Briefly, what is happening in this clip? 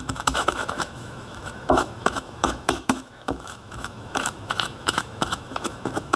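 Cloud slime being stretched, squeezed and pulled apart by hand, with irregular sticky clicks, pops and tearing crackles.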